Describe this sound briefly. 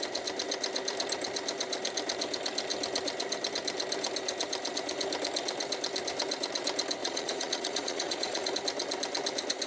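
Domestic sewing machine free-motion quilting with a hopping foot, feed dogs dropped, running at a steady speed with a fast, even ticking of needle and foot strokes.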